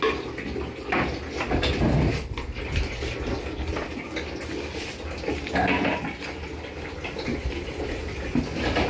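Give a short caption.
Kitchen clatter of dishes and utensils.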